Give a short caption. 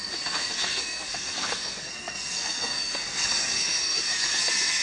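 Railroad tank cars and a caboose rolling past on steel rails, their wheels squealing in high, wavering tones, with scattered clicks from the wheels over the track.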